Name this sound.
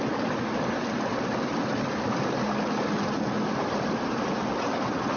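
flowing water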